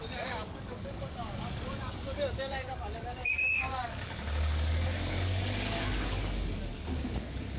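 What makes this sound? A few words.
whistle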